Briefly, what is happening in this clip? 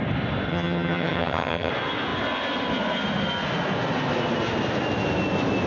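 Airbus A320-214's two CFM56-5B turbofan engines at takeoff power as the airliner lifts off and climbs away.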